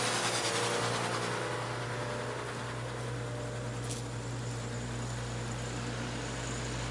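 Truck engine running steadily under a broad road-noise haze, with a single short click about halfway through.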